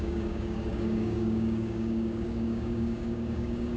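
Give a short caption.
Nissan 300ZX engine heard from inside the cabin, pulling hard on track with its pitch climbing through the gears.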